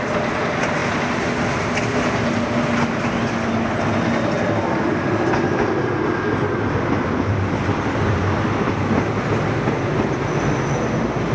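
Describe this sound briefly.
Diesel locomotive hauling a passenger train past close by, with the rumble and clack of wheels over the rails.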